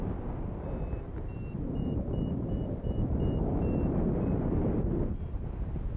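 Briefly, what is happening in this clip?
Wind rushing over the microphone of a tandem paraglider in flight, swelling and easing, with a paragliding variometer's rapid high beeps sounding on and off; the beeping signals that the glider is climbing.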